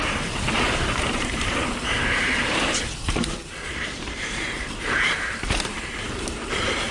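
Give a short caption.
Wind rushing over a chin-mounted GoPro as a 2018 YT Capra mountain bike runs fast down a hardpack dirt trail, its tyres rumbling and the bike rattling.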